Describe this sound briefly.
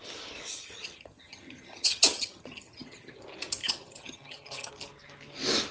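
Close-up eating sounds of two people: wet chewing and lip smacking, with a few noodle slurps and scattered clicks of a fork on a plate.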